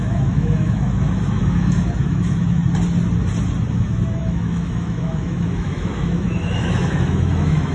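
A steady low rumble, with a faint brief higher sound about seven seconds in.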